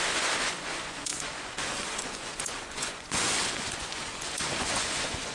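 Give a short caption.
A fabric tent fly rustling as it is lifted and pulled over the poles, with a series of sharp clicks and taps from the poles and fastenings.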